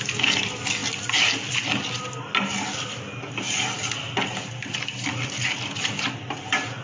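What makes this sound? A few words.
sizzling pan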